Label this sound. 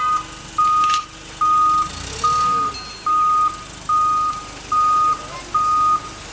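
forklift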